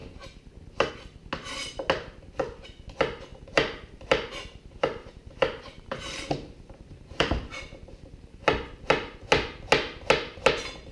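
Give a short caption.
Knife chopping raw turnips on a cutting board.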